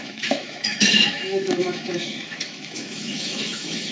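A dish clinking and scraping as a dog eats kefir from it, with a sharp clack about a second in.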